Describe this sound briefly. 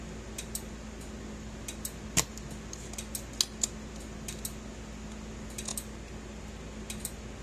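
Spring-loaded desoldering pump (solder sucker) snapping as it is fired and re-cocked while solder is pulled off the transformer's joints on a circuit board: a handful of sharp clicks.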